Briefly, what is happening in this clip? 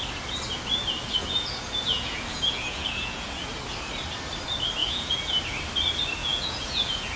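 Outdoor ambience fading in.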